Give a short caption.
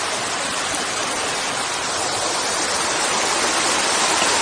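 Mountain stream rushing over rocks.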